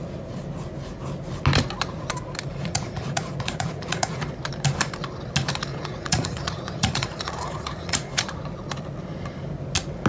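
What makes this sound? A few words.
craft handling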